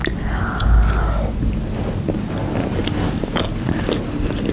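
A person biting into and chewing a piece of sushi roll, with scattered small clicks.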